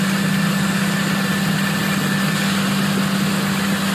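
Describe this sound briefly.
Tractor engine running steadily while pulling a laser-controlled dirt scraper, with a steady hiss of dry soil rolling along the scraper blade.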